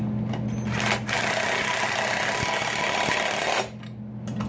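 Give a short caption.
DeWalt cordless impact driver running nuts down onto bracket bolts, in two loud rattling bursts.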